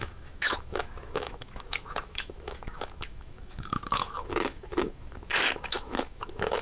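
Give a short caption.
Close-miked eating sounds: a person biting, crunching and chewing mouthfuls of rice and curry eaten by hand, with irregular sharp crunches and wet mouth clicks.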